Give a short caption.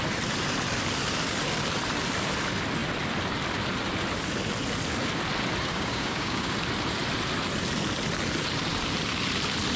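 Steady rush of turbulent river water, an even, unbroken noise.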